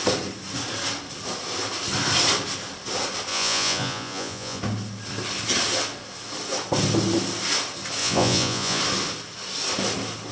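A person's clothing and boots scraping and rubbing against rock while squeezing and crawling through a tight cave crevice, in irregular shuffles.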